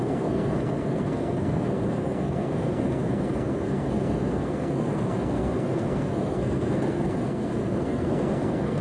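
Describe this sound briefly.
Cabin noise of an Embraer E-175's GE CF34-8E turbofans at taxi power with the landing gear rolling along the taxiway: a steady rumble with a faint steady whine.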